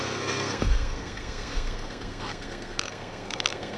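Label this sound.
log impact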